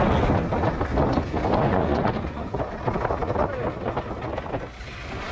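Wind buffeting the microphone: a rough rumbling, rustling noise that dies down about four and a half seconds in.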